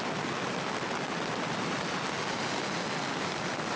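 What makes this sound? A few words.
floodwater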